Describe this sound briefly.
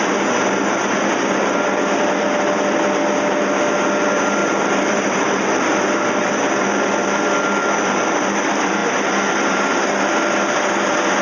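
Pet food extrusion line machinery running: a loud, steady, unbroken machine noise with a few faint steady hums in it.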